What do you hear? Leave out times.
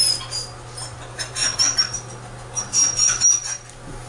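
Electric dog clippers humming steadily.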